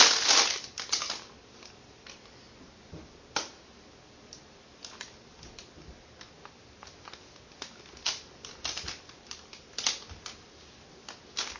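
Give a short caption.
Scratching and rustling as a hand scratches a cat's fur while the cat shifts on a carpeted cat tree.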